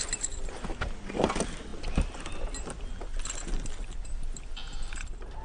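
A small bass being swung aboard and unhooked by hand: a run of irregular clicks, rattles and light metallic jingling from the handled fish, line and lure hardware.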